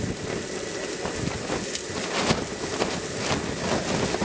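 Strong wind gusting, with a steady rain-like patter and irregular light knocks and rattles.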